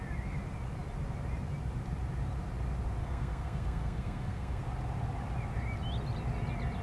wermelskirchen, berliner straße: terrasse - the city, the country & me: terrasse
stupid friday evening traffic, birds
the city, the country & me: june 17, 2011
Wermelskirchen, Germany, 17 June 2011, 21:29